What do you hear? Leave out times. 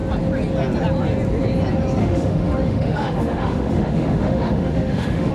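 Steady cabin noise of an Airbus A320-family airliner on approach: a constant rumble of engines and airflow with a steady mid-pitched hum running through it. Faint passenger chatter mixes in underneath.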